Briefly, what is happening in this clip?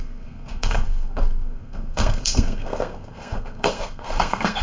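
Hockey card box being opened and its contents handled: crinkling and tearing of wrapping, with many short clicks and knocks of the cardboard box and hard plastic card cases.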